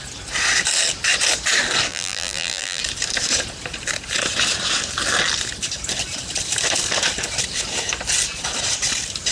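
Paper rustling and crinkling as it is handled, in irregular bursts with a few sharp clicks, the loudest about halfway through.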